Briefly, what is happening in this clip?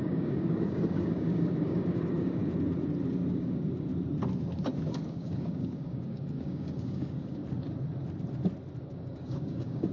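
Steady rumble of a car driving along a road, tyre and engine noise heard from inside the cabin.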